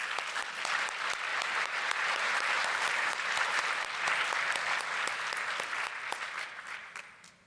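Audience applause with many sharp single claps standing out close to the microphone, dying away near the end.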